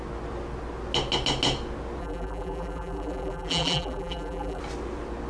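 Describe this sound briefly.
A spatula knocked against the rim of a metal can of cheese sauce to shake the sauce out, making short, ringing metallic clinks.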